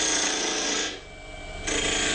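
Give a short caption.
Gouge cutting into a spinning olive-wood blank on a wood lathe, hollowing the inside of a small box.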